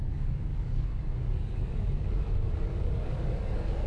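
A loud, steady low rumble with a faint higher tone that creeps slowly upward toward the end: a suspense drone in a horror film's soundtrack.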